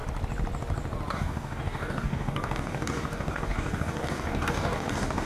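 A small boat's engine running steadily, a low drone with a faint constant whine above it.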